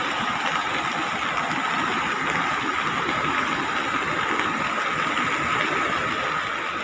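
Steady rushing noise of heavy monsoon rain and a flooded, rain-swollen river, with a thin steady high tone running through it. It fades away over the last couple of seconds.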